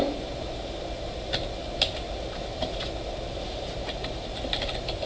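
Computer keyboard keys clicking faintly in scattered, irregular keystrokes as a short line of code is typed.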